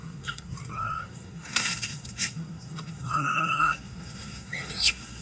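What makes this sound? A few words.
monkey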